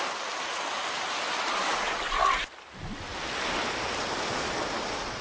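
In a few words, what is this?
waves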